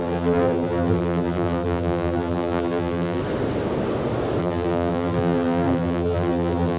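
Steady rushing noise like wind, even throughout with no distinct knocks or calls.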